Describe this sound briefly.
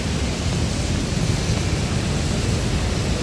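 Steady hiss of rain falling on wet pavement, with a low rumble underneath.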